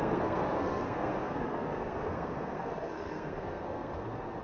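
Steady rushing noise of wind and sea surf on the microphone, with no distinct pitch or rhythm.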